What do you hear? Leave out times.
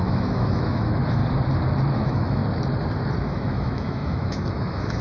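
Steady hum of road traffic passing nearby, a continuous even noise with no distinct individual vehicles standing out.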